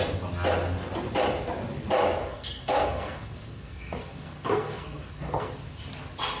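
Light clinks and knocks of spoons and dishes on plates as several people eat, a few seconds apart and uneven in spacing, with a low steady hum underneath.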